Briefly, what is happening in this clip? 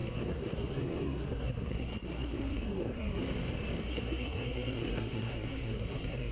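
BMW touring motorcycle engine running at road speed under heavy wind rush, picked up by a camera mounted on its fairing.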